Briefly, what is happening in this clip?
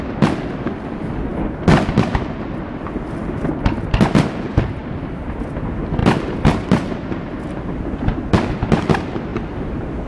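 Aerial fireworks display.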